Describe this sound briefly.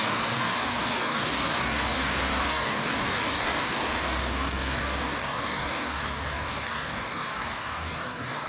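An ambulance van drives past.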